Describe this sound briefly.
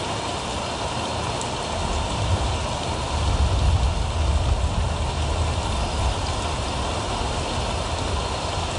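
Steady rain hiss.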